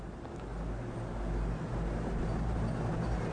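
Low, steady, engine-like rumble that grows gradually louder.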